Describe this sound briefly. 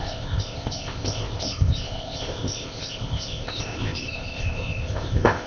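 Baya weavers chattering at their nests.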